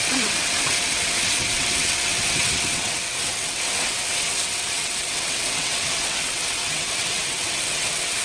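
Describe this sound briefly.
Ice blown at force through a large flexible plastic hose into a boat's fish hold, making a steady high rushing noise.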